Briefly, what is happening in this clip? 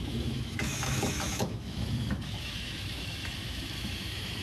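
LEGO Mindstorms robot's electric motors and gears whirring as it drives and works its attachments, with a few louder clacks and bursts along the way.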